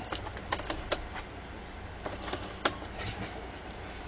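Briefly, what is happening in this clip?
Irregular light clicks and taps, about a dozen, some in quick clusters, over a low steady hum inside a truck cab.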